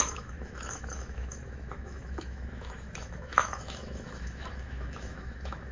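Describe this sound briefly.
A British shorthair cat batting and pawing at a plastic track toy with a spring-mounted sisal ball.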